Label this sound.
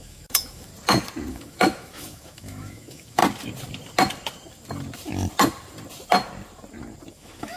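knocking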